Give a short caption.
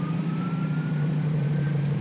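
Ferrara fire engine heard from inside its cab while under way: a loud, steady engine drone and road noise.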